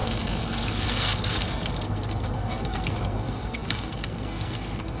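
Paper sandwich wrapper crinkling in a few short rustles as a burger is handled and eaten, over a steady low hum inside a parked car.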